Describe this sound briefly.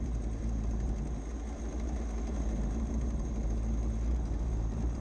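Racing go-kart's small engine running under load on track, recorded from on board.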